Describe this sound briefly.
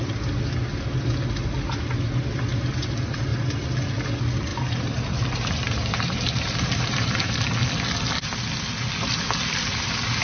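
Pork and garlic shoot stems stir-frying in a pan with chili bean paste.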